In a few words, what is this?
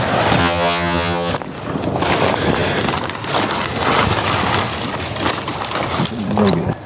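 footsteps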